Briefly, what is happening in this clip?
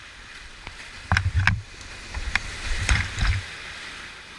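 Whitewater rapids rushing steadily around a kayak running a steep rocky creek.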